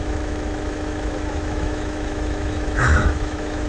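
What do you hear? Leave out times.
A vehicle engine idling steadily with a low rumble and hum.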